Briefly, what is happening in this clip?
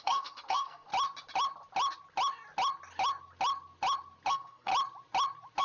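White-breasted waterhen (ruak-ruak) calling.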